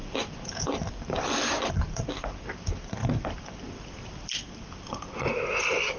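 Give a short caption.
Close-miked chewing and biting of mouthfuls of chicken massaman curry and fries, in irregular short wet and crunchy mouth sounds.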